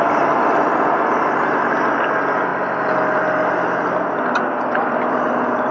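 Vehicle engine running steadily at an unchanging speed.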